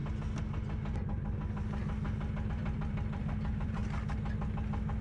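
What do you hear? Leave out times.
A small fishing boat's engine running steadily, with a low, even, rapid beat.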